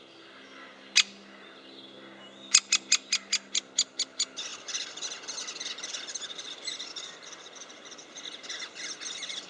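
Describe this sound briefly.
Great spotted woodpeckers calling at the nest hole.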